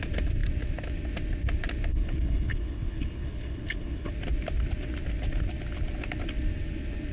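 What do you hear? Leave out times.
Screws being driven with a small Phillips screwdriver into the plastic bottom casing of a Yamaha M4 mixer.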